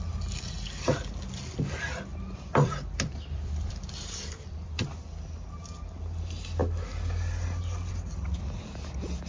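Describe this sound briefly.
Raw beef heart being cut open and sliced with a large kitchen knife on a wooden cutting board.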